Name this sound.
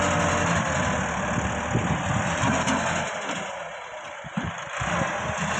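tractor engine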